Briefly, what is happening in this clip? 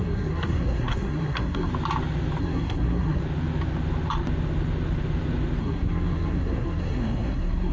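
A steady low machine hum, with scattered light clicks and taps from small plastic toy-van parts and decal paper being handled.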